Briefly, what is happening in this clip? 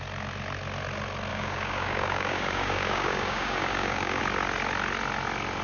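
Remote-controlled crop-spraying helicopter's rotor running with a steady hum.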